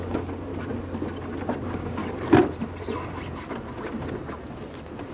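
Low steady hum of a game-drive vehicle moving slowly, with scattered faint scrapes and clicks and one louder knock about two and a half seconds in; the hum fades out near the end.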